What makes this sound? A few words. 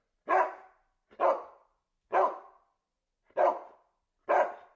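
dog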